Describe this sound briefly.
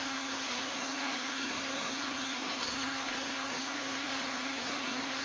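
Hydromat EPIC R/T 32/45-16 CNC rotary transfer machine running, its tool spindles cutting brass valve parts under coolant.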